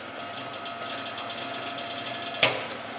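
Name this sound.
bending machine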